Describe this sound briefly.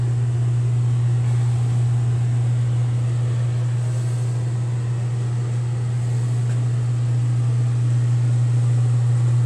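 An electric fan running with a steady low hum.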